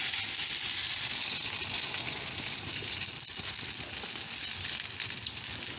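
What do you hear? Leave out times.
Food sizzling in a frying pan over an open wood fire, loudest just as it goes into the hot pan and gradually dying down, with a few sudden jumps in level.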